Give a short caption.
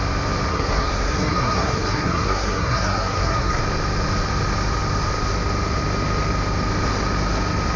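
BMW R1150 GS's flat-twin boxer engine running at a steady cruise, mixed with heavy wind and road noise.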